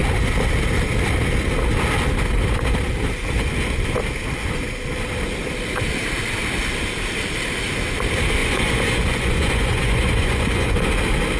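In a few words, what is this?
wind and waves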